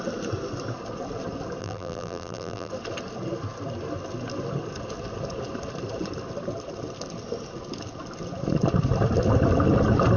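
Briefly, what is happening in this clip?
Underwater sound picked up by a diver's camera.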